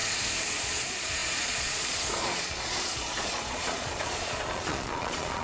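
White wine hissing and sizzling as it boils in a hot saucepan of sautéed prosciutto and onion, reducing, with a few small pops.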